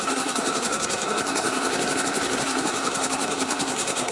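Viking electric sewing machine running at a steady speed, stitching a seam with a rapid, even needle clatter over its motor whine; near the end the motor winds down and stops.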